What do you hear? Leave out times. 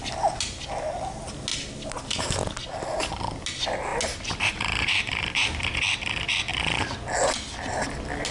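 A pug making a string of play noises to get a kitten to play.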